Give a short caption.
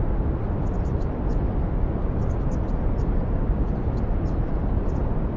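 Brown noise: a steady, unchanging rush of hiss with most of its weight in the low rumble.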